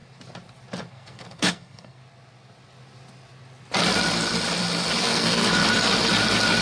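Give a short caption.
A few light clicks.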